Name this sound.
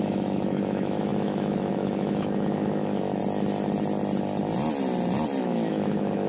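chainsaw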